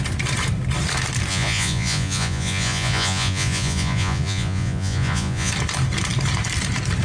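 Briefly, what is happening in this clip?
Paper crinkling and rustling as a heavily pleated origami sheet is worked through its folds by hand: faint, irregular and continuous, over a steady low hum.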